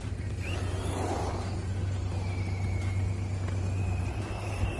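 Redcat Volcano EPX PRO RC monster truck running, its brushless electric motor giving a high, thin whine that rises slightly from about two seconds in, over a steady low hum.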